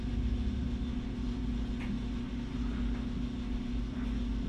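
Steady mechanical hum with a low drone and a constant tone, and one faint click about two seconds in.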